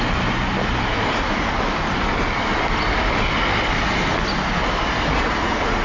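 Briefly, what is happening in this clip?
Steady outdoor street ambience: a low rumble of road traffic with no single event standing out.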